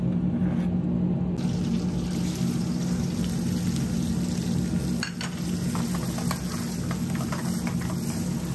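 Sliced red onions frying in hot ghee in a steel frying pan, a steady sizzle with scattered crackles and pops, louder from about a second in. A steady low hum runs underneath.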